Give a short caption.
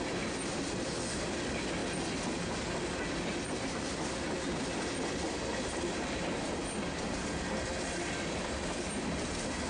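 A freight train rolling past close by, mostly tank cars: a loud, steady rumble and clatter of steel wheels on the rails that carries on without a break.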